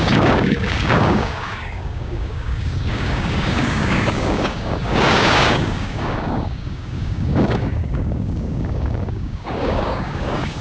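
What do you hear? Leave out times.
Loud wind rushing over the microphone during fast flight under a speed wing.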